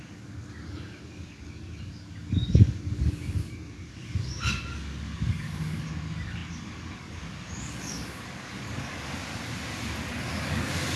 Soundscapes > Urban
sitting by the Virgin Mary statue at Our Lady Queen of Peace in Pitman, New Jersey 2025 05 13-12 49 49
Recorded while sitting by the Virgin Mary statue at Our Lady Queen of Peace in Pitman, New Jersey.
field-recording, outside, suburban